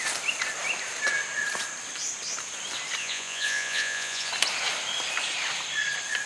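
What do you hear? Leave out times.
Tropical forest ambience: a steady high insect drone.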